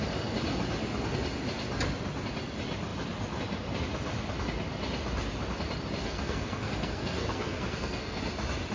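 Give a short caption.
Container freight train passing close by.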